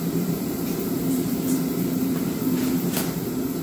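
A box cutter slitting the tape on a cardboard shipping box, a few faint short scrapes and clicks, over a steady low hum.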